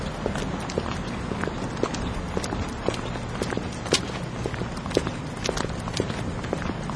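Footsteps of two people walking on a paved sidewalk: a quick, uneven run of sharp shoe clicks, a few each second.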